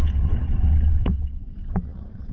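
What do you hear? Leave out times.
Seawater heard from a camera held by a snorkeller: muffled underwater sound with two loud low rushes of moving water.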